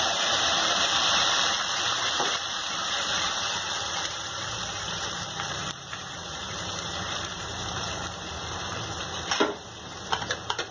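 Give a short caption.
Wet ground masala paste poured into hot oil in a steel kadai, sizzling loudly, the hiss slowly dying down as the oil cools under the paste.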